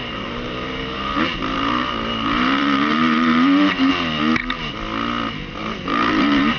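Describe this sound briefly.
Dirt bike engine revving up and down as it is ridden over rough trail, with sharp knocks now and then.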